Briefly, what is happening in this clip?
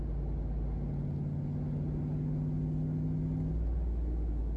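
5.3-litre iron-block LS V8 swapped into a Ford Mustang, driving away through the gears of its manual gearbox.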